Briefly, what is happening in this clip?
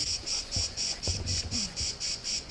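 Cicadas buzzing in the trees.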